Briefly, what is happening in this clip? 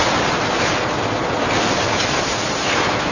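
Steady noise of automated packaging machinery and conveyors, with repeated short surges of hiss.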